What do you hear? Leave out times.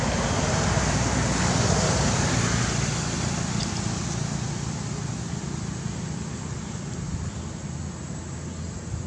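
A motor vehicle passing by.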